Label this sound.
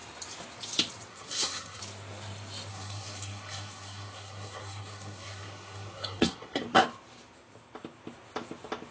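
kitchen sink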